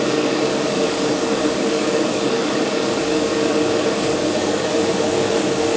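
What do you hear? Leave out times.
Steady hum and rush of a spray-booth exhaust fan, with the hiss of an airbrush spraying thinned matte clear coat.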